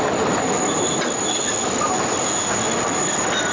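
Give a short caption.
Alishan Forest Railway steam train running, heard from a carriage behind the locomotive: a steady rumble of wheels on the rails.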